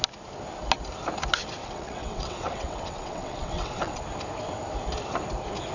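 1903 9 hp J.I. Case single-cylinder steam traction engine idling slowly on low steam pressure, its crank and valve gear turning with a run of light ticks and knocks.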